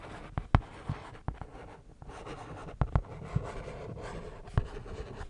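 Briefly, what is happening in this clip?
Pen scratching across a plastic writing tablet held close to the microphone, with sharp clicks as the tip lands and lifts.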